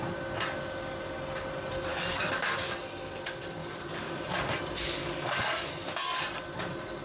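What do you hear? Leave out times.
Pneumatic pop-rivet gun setting aluminium rivets into a ladder's rails and rungs: a run of sharp metallic snaps and clicks.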